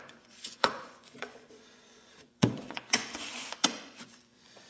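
Hard plastic tool case of a slide hammer being handled on a rubber workbench mat: a series of about six sharp knocks and clicks, the loudest a little after two and a half seconds in.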